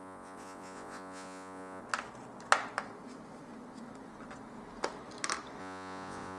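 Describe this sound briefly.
Scissors cutting through a laminated plastic sheet: a series of short, sharp snips at irregular intervals.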